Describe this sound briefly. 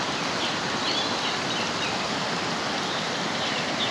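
Floodwater of a swollen river rushing steadily, with short high chirps scattered over it.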